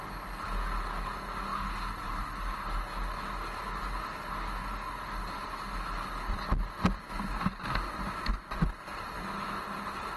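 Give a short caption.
Motorcycle riding slowly through town.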